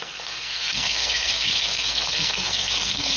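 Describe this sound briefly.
Whole fish frying in hot oil in a metal wok.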